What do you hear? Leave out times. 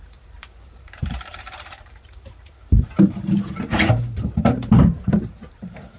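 Plywood body covers of a miniature locomotive being lifted, shifted and set down: a series of wooden knocks and thunks.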